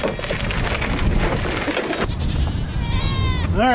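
A loaded wagon rolling and rattling over rough ground for the first two seconds or so. Then goats bleat: a high wavering call and a louder, shorter bleat near the end.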